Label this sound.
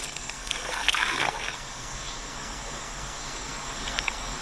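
water splashing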